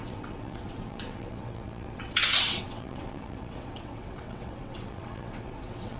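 A single loud, crisp crunch of a fried papad (papadum) about two seconds in, among faint clicks of chewing.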